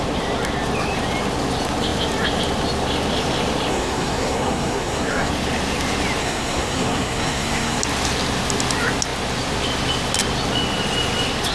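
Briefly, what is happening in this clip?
Outdoor ambience.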